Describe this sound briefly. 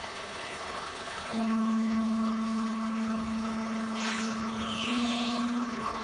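Vertical hydraulic fiber baler running: its electric motor and hydraulic pump give a steady, many-toned hum and whine.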